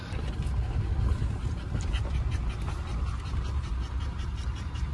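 A dog panting quickly and evenly inside the cabin of a moving Land Rover Discovery 3, over the low rumble of the vehicle driving on a dirt track.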